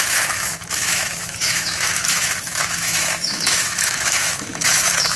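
Hard dry chickpeas, damped with a little salted turmeric water, being rubbed and stirred by hand in a steel plate: a dense, continuous rattling and grating of the peas against each other and the metal.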